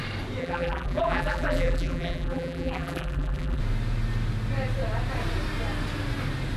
Dazhi St., Shigang Dist., Taichung City - Old community night
Old community night, traffic sound, The store is closed for rest, Binaural recordings, Sony PCM D100+ Soundman OKM II